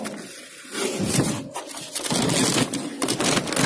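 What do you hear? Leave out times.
Newspaper masking paper and blue masking tape being pulled off a van's freshly painted panels by hand, crackling and tearing.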